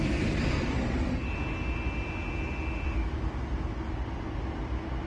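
Motor vehicle running: a steady engine and road noise, heaviest in the low end, with a thin high tone for about two seconds partway through.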